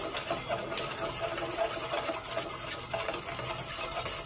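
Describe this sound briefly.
Metal spoon stirring milk and sugar in a metal saucepan, scraping and lightly clinking against the pan's bottom and sides as the sugar dissolves.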